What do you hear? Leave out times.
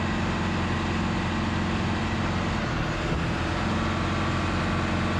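Short school bus engine held at high revs in a burnout, the rear tyre spinning on concrete.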